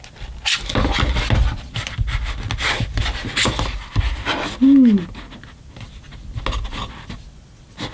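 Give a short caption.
Cardboard packaging handled during an unboxing: a slide-out box tray pulled open, rustles and scrapes of cardboard and a fabric pouch, and small items tapped down on a desk mat.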